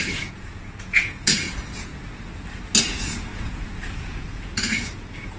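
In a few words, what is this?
ladle and wok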